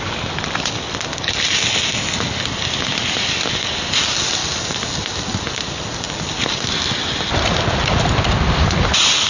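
Small wood campfire crackling, with frequent sharp pops. A brief low rumble about seven and a half seconds in.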